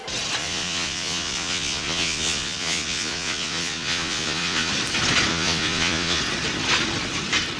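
A train rolling along the rails: a steady rumble of wheels with irregular clanks and rattles from the wagons, fading a little near the end.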